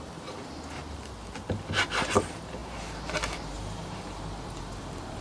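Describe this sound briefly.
Large kitchen knife sawing through the crusts of a white-bread sandwich onto a wooden chopping board.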